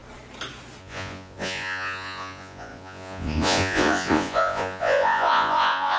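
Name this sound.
laughter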